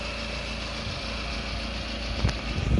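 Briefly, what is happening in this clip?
Engine idling steadily.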